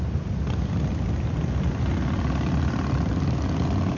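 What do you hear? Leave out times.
A procession of Harley-Davidson motorcycles riding past, their V-twin engines running together in a loud, continuous low drone that holds steady with no breaks.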